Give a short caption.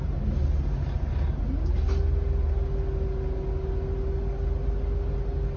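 Volvo B7TL double-decker bus's six-cylinder diesel engine and drivetrain running while the bus is under way, heard from inside the passenger saloon. A steady low rumble.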